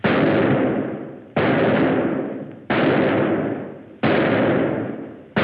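Five handgun shots fired at a target, evenly spaced a little over a second apart, each a sharp crack trailing off in a long echo.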